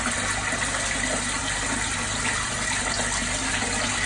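Steady rush of running water inside a leaking manhole, with a low steady hum underneath.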